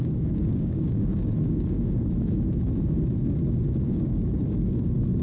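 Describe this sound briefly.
Cabin noise of a Boeing 737-800 on its takeoff roll: the CFM56-7B engines at takeoff thrust and the rumble of the wheels on the runway, a loud, steady roar heard from inside the cabin.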